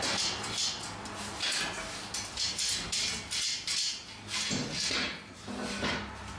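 Metal lawn chair frames and parts clanking and knocking together as they are handled and fitted during assembly, in quick irregular knocks.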